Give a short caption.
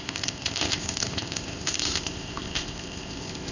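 Small plastic clicks and scrapes as a hard plastic toy gun accessory is pressed and twisted into an action figure's soft, gummy plastic hand.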